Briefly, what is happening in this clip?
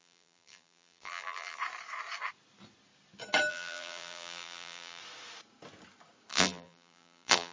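Kitchenware and food containers being handled: a run of about two dozen separate sharp clinks, knocks and scrapes, with a few spells of steady noise between them.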